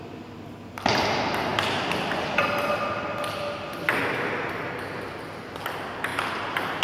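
Table tennis rally: the ball clicking sharply off rubber paddles and bouncing on the table, a series of hits spaced about half a second to a second and a half apart, each followed by an echo off the hall.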